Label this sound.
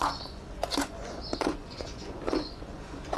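chewing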